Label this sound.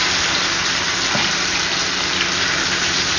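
frying fish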